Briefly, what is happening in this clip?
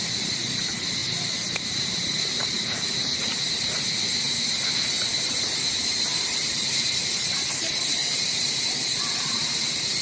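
Steady chorus of insects: a continuous high, shrill drone with no pauses or changes.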